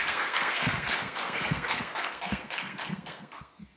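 A congregation applauding, a dense patter of hand claps that thins out and dies away over about four seconds.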